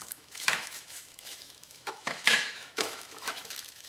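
Plastic packaging crinkling and rustling as small accessories are handled, in irregular bursts with two louder peaks, just under a second in and about two and a half seconds in.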